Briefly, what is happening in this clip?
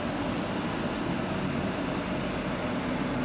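DB Regio double-deck regional train rolling past along the platform.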